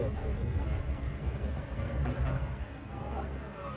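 Indian Railways passenger train rolling slowly alongside a platform as it arrives at a station: a steady low rumble from the coaches, with voices heard over it.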